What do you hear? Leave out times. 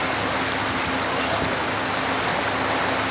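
Steady rushing of wind and water on the deck of a moving ferry, with a steady hum underneath.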